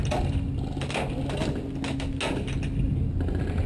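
Airsoft gunfire: three sharp cracks with a few smaller clicks, irregularly spaced, over a faint low steady hum.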